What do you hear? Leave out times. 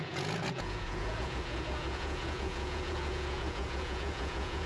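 Pro stock pulling tractor's diesel engine running at low speed. The sound changes abruptly several times as the footage cuts between camera positions.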